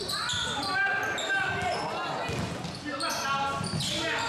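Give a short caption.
Basketball bouncing on a hardwood gym floor during live play, among players' and spectators' voices and shouts, echoing in the hall.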